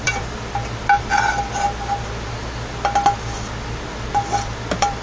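A slotted spatula scraping and tapping scrambled eggs out of a tilted frying pan onto a plate: a handful of light knocks and scrapes, each knock followed by a short ringing tone, the sharpest about a second in.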